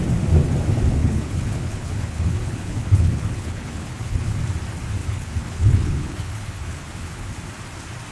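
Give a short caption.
A long rolling peal of thunder.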